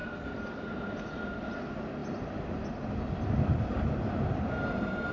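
Alstom Citadis tram running along street track toward the listener and drawing level, its low rumble growing louder from about three and a half seconds in. A steady high-pitched whine sounds at the start, fades, and comes back near the end.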